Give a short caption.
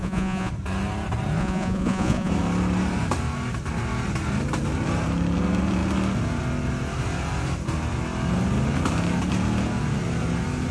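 An off-road 4x4's engine revving up and falling back again and again under heavy throttle as it works through a difficult trail obstacle, with a few short knocks in between.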